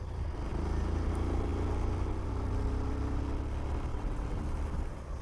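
A vehicle on the move: a steady low rumble of engine and wind noise on the microphone while travelling along the road.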